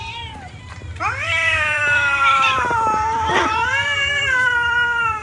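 A crowd of cats meowing at once: a softer meow at first, then from about a second in several cats giving loud, long drawn-out meows that overlap.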